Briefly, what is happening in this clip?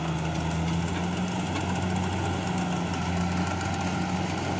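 Kubota combine harvester running steadily while it harvests rice: a constant, even engine drone with a strong low hum, holding one speed.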